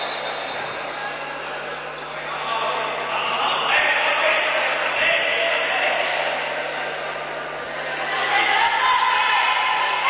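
Echoing indoor sports-hall ambience during a futsal match: a jumble of players' and spectators' voices calling out, with a ball bouncing on the hard court.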